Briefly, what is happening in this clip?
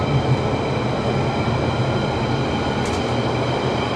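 London Underground Central line 1992 stock train pulling away from a station, heard from inside the carriage.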